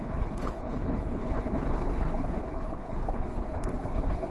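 Motorcycle riding at a steady road speed: the engine runs evenly under a heavy, steady rush of wind on the microphone.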